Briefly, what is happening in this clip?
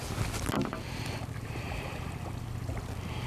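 Wind rumbling on the microphone, with a few sharp knocks and rustles from handling a fishing rod and a towel-wrapped pinfish while the hook is worked out.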